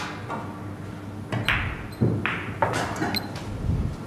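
A cue tip strikes the cue ball right at the start. Over the next few seconds come several faint, sharp clicks of the balls hitting one another and knocking off the cushions of a Chinese eight-ball table.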